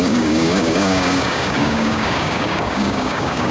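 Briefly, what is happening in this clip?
Dirt bike engine being ridden off-road, its pitch rising and falling over and over as the throttle is worked.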